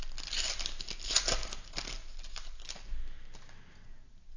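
Upper Deck Marvel Beginnings trading card pack wrapper being torn open and crinkled, mostly in the first three seconds, then quieter rustling of the wrapper and cards.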